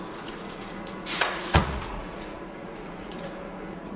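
A moped being handled: a short scrape, then one heavy thud a little under two seconds in, over a steady low hum.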